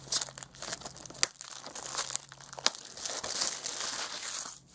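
Clear plastic shrink-wrap being torn off a DVD case and crumpled by hand: a run of crinkling and crackling with a few sharp snaps.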